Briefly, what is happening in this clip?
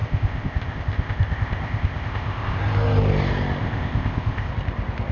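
Motorcycle engines running close by, with a steady low engine hum throughout.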